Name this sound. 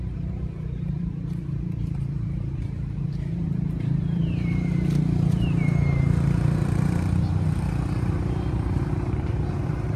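engine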